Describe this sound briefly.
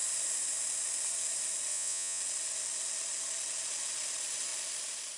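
Handheld fibre laser welder with wire feed welding a butt joint in steel plate.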